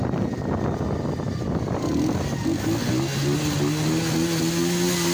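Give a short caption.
Several farm tractors' diesel engines running together as a convoy moves slowly along the road.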